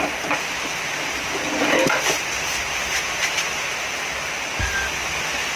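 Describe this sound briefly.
A few separate knocks.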